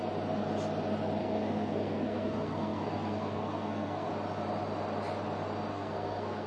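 Steady electrical hum of a cake shop's cooling equipment, such as a refrigerated display case or air conditioning, with a low even drone and a faint hiss. It grows slightly louder about as the sound begins.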